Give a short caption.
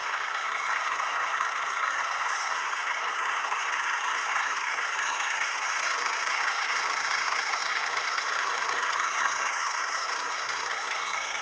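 HO scale model freight train running past: steady running noise of the cars on the track, mixed with the diesel engine sound of a sound-equipped model locomotive.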